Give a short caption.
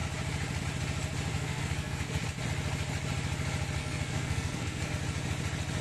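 Large band sawmill running steadily.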